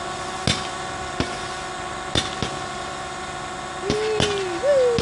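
Consumer fireworks launching shots, about eight sharp, irregularly spaced pops. A wavering tone glides down, then up and down again, from about four seconds in.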